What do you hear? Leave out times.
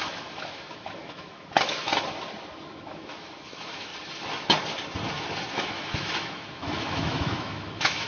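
Firecrackers and fireworks going off, many sharp bangs at irregular intervals over a steady background din of more distant blasts.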